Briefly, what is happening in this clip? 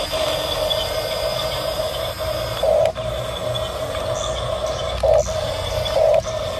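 Toy RC bulldozer's small electric drive motors and gearbox whining steadily as it works gravel with its blade.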